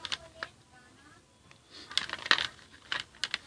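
Light, scattered clicks and clatter of oil pastel crayons being handled in their box as the red one is put down and a light blue one taken up, with a quick cluster of clicks about two to two and a half seconds in.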